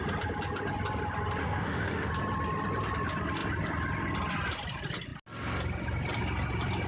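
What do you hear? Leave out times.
Tracked Argo ATV engine running steadily.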